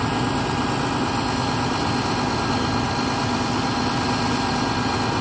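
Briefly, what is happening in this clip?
Doosan Solar 500LC-V crawler excavator's diesel engine running steadily, an even drone with a steady hum.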